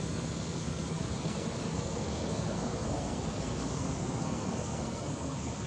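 Steady rushing background noise with a low rumble, unbroken throughout.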